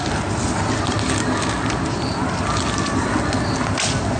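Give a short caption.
A shot from a Grozer Roman recurve bow.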